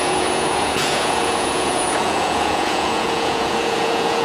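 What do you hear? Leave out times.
TAS 3000 series large-format screen-printing press running through its print cycle over and over: a steady machine hum.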